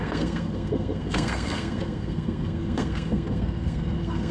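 A boat's motor running with a steady low hum, with a few sharp knocks over it.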